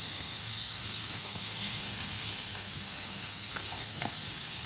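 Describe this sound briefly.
Steady hiss of water jetting from a garden hose spray nozzle, with scattered faint ticks of spray striking.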